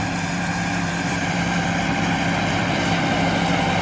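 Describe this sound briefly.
John Deere self-propelled windrower's diesel engine and mowing header running as it cuts grass. The sound grows louder as the machine approaches.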